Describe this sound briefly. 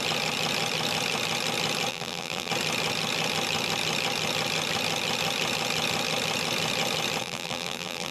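Six-cylinder boxer-layout model Stirling engine running at a steady speed, a fast, even mechanical whir of its crank and linkages.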